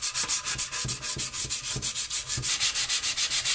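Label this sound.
sandpaper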